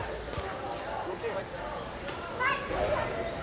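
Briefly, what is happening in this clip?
Indistinct chatter of several teenagers' voices.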